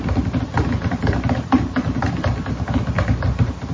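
Fingertips of both hands tapping rapidly on a polished tabletop, a quick uneven patter of light taps that stops shortly before the end.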